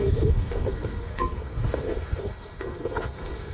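Vegetables, herbs and whole spices sizzling in hot oil while a wooden spatula stirs them around the pot, with one sharp click about a second in.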